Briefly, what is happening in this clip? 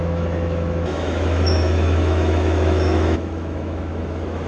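A vehicle engine running with a steady drone.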